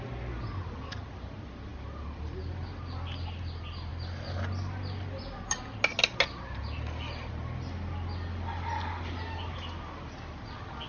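Metal spoon clinking against a ceramic soup bowl: a quick run of four sharp clinks about halfway through. Bird calls and a steady low hum run underneath.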